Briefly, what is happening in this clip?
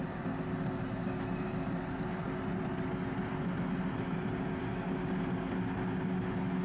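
Rice combine harvester running in the paddy, a steady engine hum under the rushing noise of its working mechanism.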